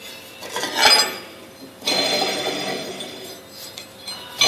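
Steel flue damper plate on a smoker's chimney pipe being swung on its centre bolt, metal on metal: a sharp clank about a second in, then a grinding scrape with a ringing tone, and another clank near the end.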